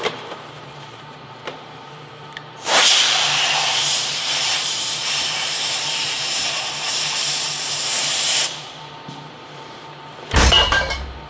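Aerosol spray can let off in one long hiss of about six seconds, then a sudden thump near the end.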